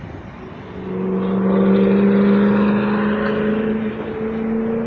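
Train air horn sounding a long chord of several steady notes together, starting about a second in and holding for about five seconds.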